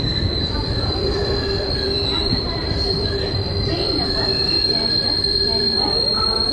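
Wheels of ICF passenger coaches squealing against the rails: one steady high-pitched squeal over the train's low running rumble, cutting off near the end.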